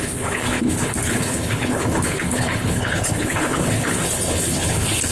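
Hot ghee bubbling and sizzling in a steel pot as thin ghevar batter deep-fries: a steady fizz with many small crackles and pops. A thin stream of batter is poured into it from above in the second half, and the sizzle grows slightly louder.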